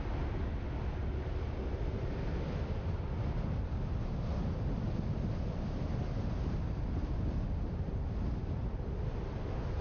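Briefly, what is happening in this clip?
Steady rumble of a car driving slowly along a city street: wind on the microphone and road noise.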